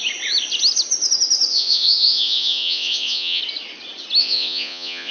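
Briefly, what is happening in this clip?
Woodland songbirds singing over one another in quick, high, warbling phrases, with several songs overlapping.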